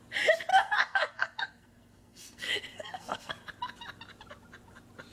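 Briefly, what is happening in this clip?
People laughing and snickering in three bouts.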